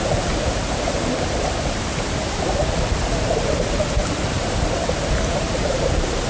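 Muffled underwater sound as picked up by a camera in a waterproof housing: a steady low rumble of moving water with a faint, wavering tone in the middle.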